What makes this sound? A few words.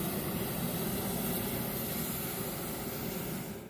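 balloon burner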